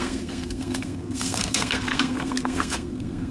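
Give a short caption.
Paper pages of a spiral-bound notebook being flipped through by hand: a run of quick, crisp rustling flicks over a faint steady hum.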